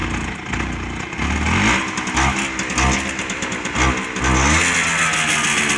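Vespa scooter's two-stroke engine revved in a series of quick throttle blips, then held and climbing steadily in revs from about four and a half seconds in, run with the choke off to check the carburetion.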